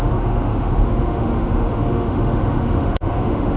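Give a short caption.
Steady road and tyre noise with engine hum inside a car's cabin, cruising at about 60 mph on a highway.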